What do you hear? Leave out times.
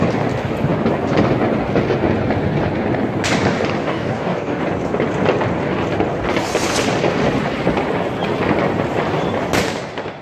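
New Year's Eve fireworks and firecrackers going off without a break: a dense crackle of rapid bangs.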